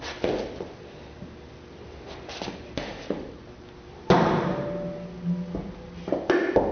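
A heavy steel tractor brake drum assembly, shaft and all, dropped end-first onto a hardwood block. It lands about halfway through with a heavy thud and a ringing metallic tail, and a couple more sharp knocks follow near the end. Each impact hammers the shaft end to jar the seized brake drum loose from the shaft.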